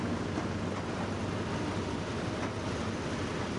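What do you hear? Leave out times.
WWII-vintage Marine LVT amphibious tractor under way in water: its engine runs loudly and steadily while its tracks churn up spray beside the hull.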